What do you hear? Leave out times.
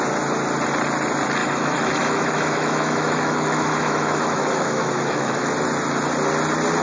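Airboat's engine and propeller running very loud while under way.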